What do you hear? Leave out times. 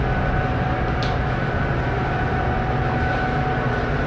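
Steady low machinery hum inside a yacht's cabin, with faint steady whines above it.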